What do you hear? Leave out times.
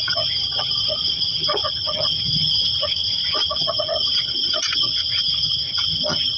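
Steady high-pitched chorus of night insects, with a few sharp metal clinks and knocks as a silencer end cap is handled and pushed into a motorcycle muffler outlet.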